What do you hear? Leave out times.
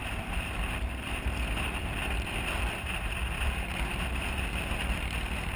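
Motorcycle riding at highway speed, heard from a camera on the bike.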